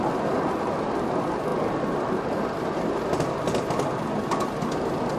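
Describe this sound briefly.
Miniature live-steam ride-on train running along its track, heard from a passenger car: a steady rumble of wheels on the rails with scattered light clicks.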